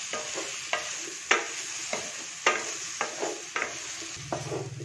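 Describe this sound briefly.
Wooden spatula stirring diced ridge gourd in a steel kadai of frying masala.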